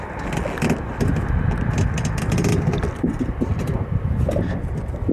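Hands working a bicycle tire on the velomobile's front wheel rim: scattered clicks, taps and rubbing of rubber against the rim and spokes, over a low rumble.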